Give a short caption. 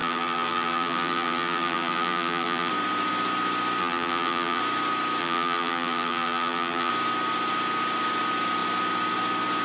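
A few light clicks.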